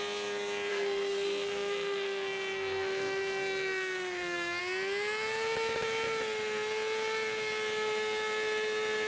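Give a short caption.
Motorcycle engine held at high, steady revs during a stationary burnout, the rear tyre spinning on asphalt.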